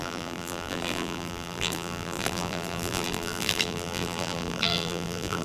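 Caged hooded siskins giving short, sharp chirps now and then, about five in six seconds, over a faint steady low hum.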